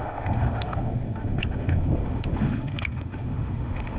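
Muffled water movement heard through a camera in the water: a low rumble with scattered sharp clicks, the loudest about two and a half and three seconds in.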